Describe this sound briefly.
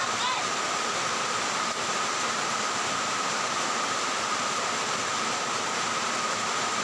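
A steady, even hiss with a thin, high, steady tone running through it, at a constant level.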